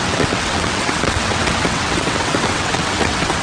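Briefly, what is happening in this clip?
Steady heavy rainfall, an even hiss of rain dotted with frequent sharp ticks of single drops striking hard surfaces.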